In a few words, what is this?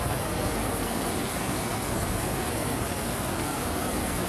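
firework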